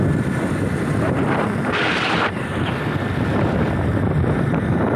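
Wind rushing over a phone microphone on a moving motorcycle, over the bike's engine and road noise, with a brief louder rush about two seconds in.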